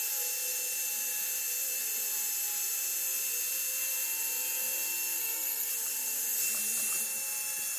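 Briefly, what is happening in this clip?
Cordless Looftlighter X fire starter running its blower steadily, pushing air into charcoal briquettes that are already glowing to build up the embers.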